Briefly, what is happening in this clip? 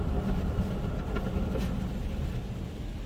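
Water spraying and sheeting over a car's windshield and body in an automatic tunnel car wash, heard from inside the car, over a steady low hum of the wash machinery.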